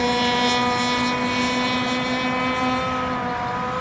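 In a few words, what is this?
RC boat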